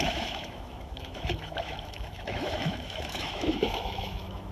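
Water splashing as a hooked coho salmon thrashes at the surface, loudest right at the start, followed by irregular sloshing and splashing as a dog wades through the shallow water toward it.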